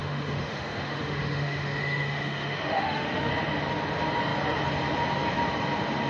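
Rubber-tyred driverless people-mover train running past close by on its concrete guideway: a steady tyre and running noise with a low hum, and an electric motor whine that rises in pitch about three seconds in and then holds steady.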